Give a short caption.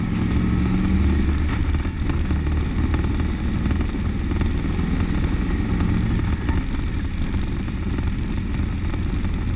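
Turbocharged LT1 V8 of a 700-plus-horsepower street truck cruising, heard from inside the cab.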